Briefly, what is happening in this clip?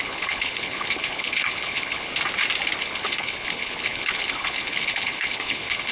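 Underwater ambience in shallow coastal water.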